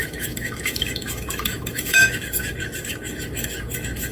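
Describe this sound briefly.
Eggs being beaten in a glass bowl, metal clinking and scraping against the glass to break up the whites for an egg wash.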